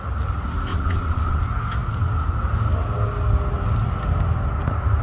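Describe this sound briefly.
Chorus of periodical cicadas, a steady high drone from many insects at once. Wind and handling noise rumble low on the phone microphone.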